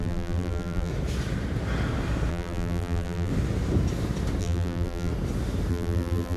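A coach bus's engine running as the bus rolls slowly onto a ferry's steel loading ramp: a steady low rumble with a few faint knocks.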